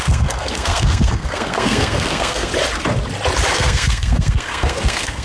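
Wind buffeting the phone's microphone in irregular gusts, a rough low rumble with hiss.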